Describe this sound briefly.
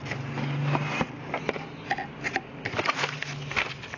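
Cardboard box being opened by hand: the lid and the paper inside rustle and tap in a quick run of short clicks, over a steady low hum.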